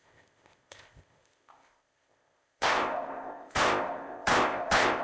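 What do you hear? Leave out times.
Sig Sauer Emperor Scorpion 1911 pistol in .45 ACP firing shots, each echoing off the walls of the covered bay. Four shots come in quick succession.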